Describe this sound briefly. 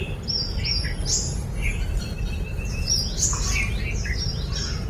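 Small birds chirping: many short, high calls repeated and overlapping throughout, over a low steady rumble.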